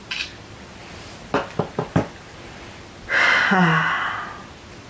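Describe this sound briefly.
Four quick sharp clicks.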